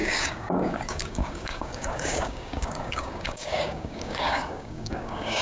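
Close-miked eating of instant noodles: chewing with many small wet clicks and a few short slurps. A brief vocal sound comes right at the start.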